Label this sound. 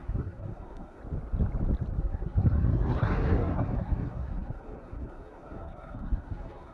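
wind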